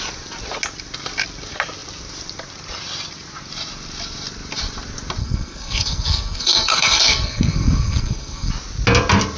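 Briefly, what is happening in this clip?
Irregular clatter of metal utensils knocking and clinking against pots and dishes during cooking, with bursts of busier handling noise now and then.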